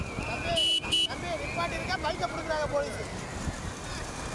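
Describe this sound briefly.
Steady rumble of motorbike and car engines.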